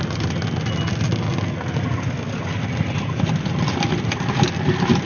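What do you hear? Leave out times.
Dry leaf kindling and firewood crackling as they catch fire in a clay mud stove, a dense irregular patter of small pops and snaps.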